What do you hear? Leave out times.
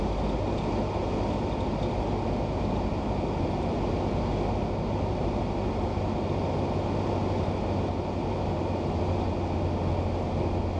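Cessna 172's piston engine and propeller droning, with rushing airflow, heard inside the cabin in flight.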